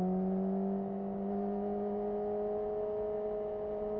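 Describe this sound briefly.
2010 Honda CBR600RR's 599 cc inline-four running through a Yoshimura RS5 exhaust while riding. It makes two quick upshifts.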